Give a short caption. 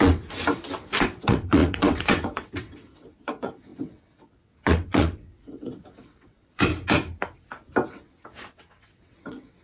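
A wooden mallet striking a chisel, chopping out a square hole in a wooden block, in quick bursts of blows. Later comes a stretch of steady scraping.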